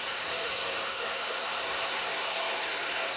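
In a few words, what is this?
spot cleaner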